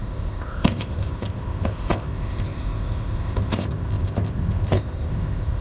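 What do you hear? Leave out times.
Light metallic clicks and taps from steel tweezers and small metal parts being handled on an iPhone 7 logic board.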